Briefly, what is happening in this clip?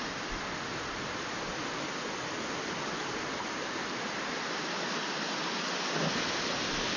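Steady, loud rush of a swollen mountain river pouring over a small waterfall and rapids, with a few low thumps.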